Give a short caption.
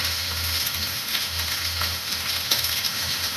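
Minced meat sizzling in a frying pan on a gas stove: a steady frying hiss dotted with small crackles.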